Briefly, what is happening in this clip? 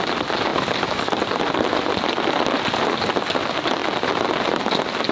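Heavy rain falling steadily, an even hiss of drops.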